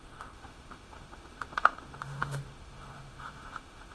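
Small clicks and taps of hands handling things on a workbench: a plastic blister pack and a knife handle scale set against a machete blade, with one sharper click just before the halfway point.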